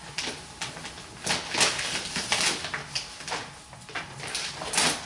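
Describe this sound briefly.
Crinkling and rustling of a vinyl wall decal's clear plastic transfer sheet as it is handled and smoothed onto the wall: irregular crackles.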